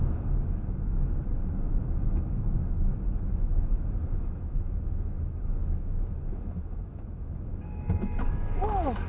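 Steady low road and engine rumble heard from inside a moving car cabin as it slows for an intersection. About seven and a half seconds in, a car horn sounds with a steady multi-tone blare for over a second, with a short vocal exclamation over it.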